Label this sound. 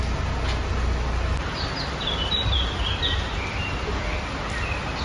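bird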